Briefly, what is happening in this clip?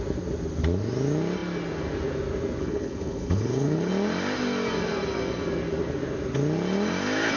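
1983 Audi Quattro's turbocharged five-cylinder engine running through a custom turbo-back exhaust and revved in a string of short throttle blips, each rising and falling back to idle. Its idle is lumpy, as if it had an aggressive cam, which the owner puts down to the K-Jetronic fuel injection being unhappy after the car has sat.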